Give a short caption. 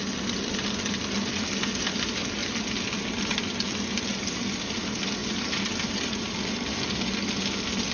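Hamburg steak patties frying in oil in a nonstick frying pan.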